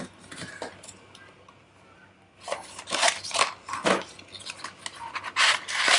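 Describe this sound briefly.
A toy car's cardboard box and clear plastic blister shell being handled and opened: crackling and rustling in several spurts.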